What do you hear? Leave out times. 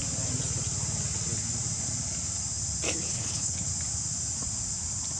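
Steady, high-pitched chorus of insects.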